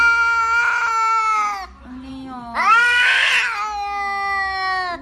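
Tabby cat yowling loudly in two long, drawn-out calls. The second call has a raspy stretch in the middle, and a short, quieter call falls between the two.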